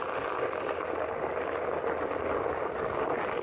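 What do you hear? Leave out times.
Onewheel Pint X's tyre rolling over a gravel trail.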